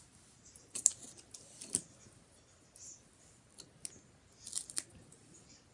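Hands handling small plastic fingerboard parts and their packaging: scattered sharp clicks with light rustling, the clearest clicks about one, two and five seconds in.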